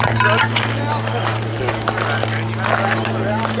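Several people talking and calling out, with a few short sharp clicks and a steady low hum underneath; a loud shout of "Al" near the end.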